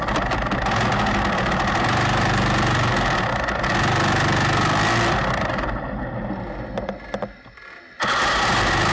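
Go-kart engine running as the kart drives out onto the track. About five and a half seconds in, the engine sound falls away for roughly two seconds with a few clicks, then returns abruptly at full level.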